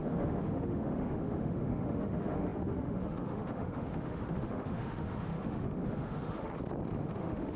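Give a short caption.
Wind rushing over the microphone of a camera held on a moving motorcycle, with engine and road noise underneath.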